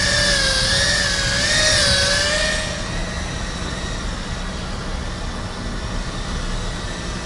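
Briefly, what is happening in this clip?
A 2S 65mm tiny whoop FPV drone's motors and propellers whining.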